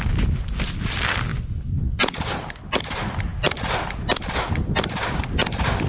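A shot timer's start beep, then about two seconds later a Glock Pistole 80 9mm pistol fires a steady string of eight shots, roughly one every two-thirds of a second. The string is part of a timed ten-shot drill.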